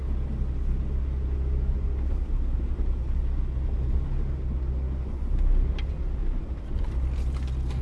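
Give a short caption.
A vehicle's engine and drivetrain running steadily at low speed in four-wheel travel over a snowy trail, heard from inside the cab as a loud, steady low drone.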